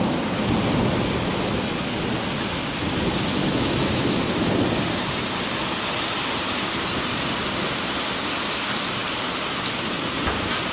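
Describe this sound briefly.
Heavy rain pouring with a steady hiss.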